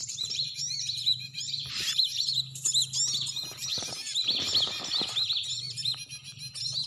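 Small birds chirping and twittering without a break, short arching chirps several times a second, with some rustling in the middle.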